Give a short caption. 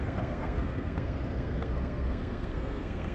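City street traffic: a steady noise of vehicles going by, with a constant low rumble and several passing cars that swell up and fade away.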